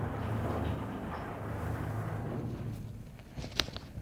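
Sliding lecture-hall blackboard panels rumbling low as they move, fading away over about three seconds, then a sharp tap of chalk on the board near the end.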